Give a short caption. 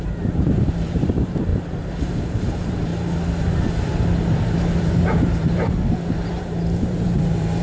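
Fireboat's engines running steadily as it cruises past on the river, a low hum that grows slightly louder, with wind rumbling on the microphone.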